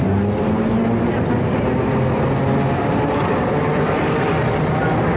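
Historic electric tram running along its track, heard from inside the car: a steady rumble of wheels on rails with the motor's low hum.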